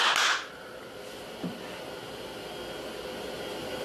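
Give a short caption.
A man's hand claps: one clap.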